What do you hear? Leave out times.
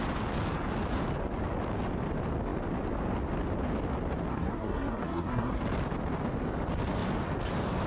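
Steady wind rumble on the microphone of a moving motorcycle, with the Kawasaki KLR650's single-cylinder engine and road noise underneath.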